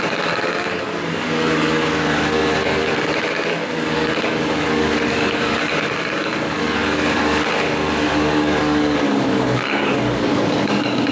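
Tuned Piaggio 180LC liquid-cooled two-stroke single-cylinder scooter engine with an expansion-chamber exhaust, running on a roller dyno at fairly steady low to mid revs, its pitch wandering slightly up and down. From about nine and a half seconds in it runs less evenly, with a few sharp cracks.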